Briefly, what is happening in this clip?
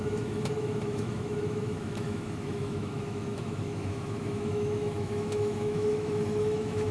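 Fendt tractor running steadily, heard inside the cab: an even mechanical drone with a steady whine held at one pitch.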